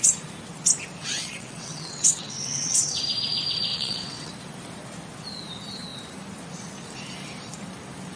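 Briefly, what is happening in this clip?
Birdsong with sharp high chirps and short trills.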